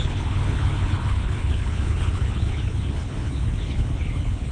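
Outdoor ambience: a steady low rumble, with a few faint bird chirps above it.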